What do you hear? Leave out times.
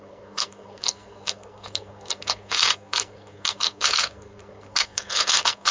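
Plastic YuXin Blue 4x4 speedcube being turned fast by hand.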